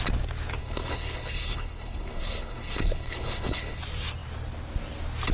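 A pickaxe's pick end striking and breaking up hard soil. There are three strikes about two and a half seconds apart, with a lighter knock just after the second.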